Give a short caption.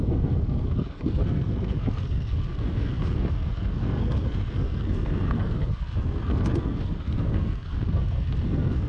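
Wind noise on the action camera's microphone mixed with the tyre and frame noise of a Yeti SB5 full-suspension mountain bike riding down a dirt singletrack: a loud, steady rumble with small scattered clicks and rattles.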